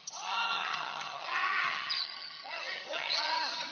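A basketball game in a gym: a ball bouncing on the court and sneakers giving several short, high squeals on the floor, echoing in the hall.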